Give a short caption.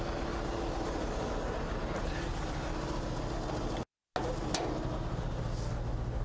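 Scania 143M truck's V8 diesel engine idling steadily.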